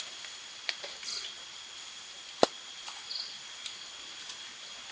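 A few sharp clicks and light knocks from ingredients being added to a metal pot of raw chicken, the sharpest about two and a half seconds in. Underneath is a steady high-pitched drone of crickets.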